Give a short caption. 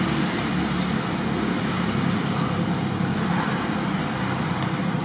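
Steady low rumble of motor traffic, with a wavering engine drone underneath.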